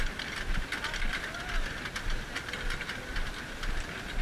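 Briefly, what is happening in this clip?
Background talking from a group of people walking, with light rattling and clicking from a marching snare drum and its carrier.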